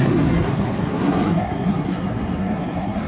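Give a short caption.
Caterpillar C13 diesel engine of a NABI 416 transit bus running under way. A high whine rises as the bus pulls, cuts off early on.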